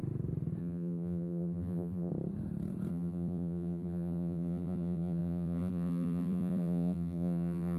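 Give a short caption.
Motorcycle engine running steadily.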